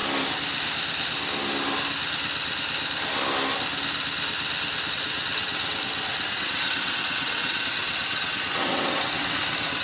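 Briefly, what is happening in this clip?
A generator engine running steadily, powering a small electric chaff cutter whose motor and blades whir at speed.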